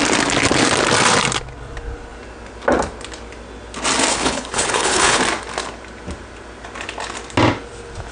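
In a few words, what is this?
packaging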